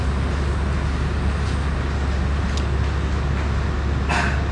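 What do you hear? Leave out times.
Steady low mechanical hum at an even level, with a few faint clicks and taps from small parts and tools being handled on the workbench.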